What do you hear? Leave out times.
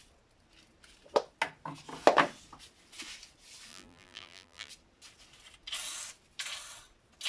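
Gloved hands handling a Metabo WEV 11-125 Quick angle grinder that is not running: rubbing of the gloves on the plastic housing.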